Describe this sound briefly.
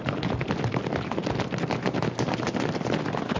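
Sustained gunfire from several automatic weapons.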